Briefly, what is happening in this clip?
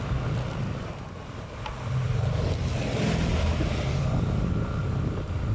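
Moving road vehicle: steady low engine and road rumble with wind on the microphone. It swells louder.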